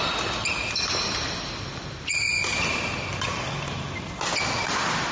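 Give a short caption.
Badminton doubles rally.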